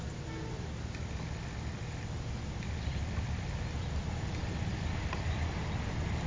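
Diesel locomotive approaching while hauling passenger coaches: a low engine rumble that grows steadily louder.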